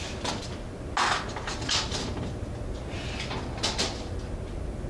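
A steel tape measure being pulled out and handled against a wall: brief sliding rasps and a few sharp metallic clicks, the loudest about a second in.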